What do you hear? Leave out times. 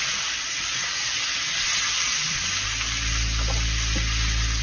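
Leeks, bell pepper and garlic sizzling in olive oil in a skillet on medium-high heat, stirred with a silicone spatula. A few knocks come as sliced yellow squash and zucchini go into the pan, and the sizzle carries on as they are stirred in. A low hum comes and goes underneath.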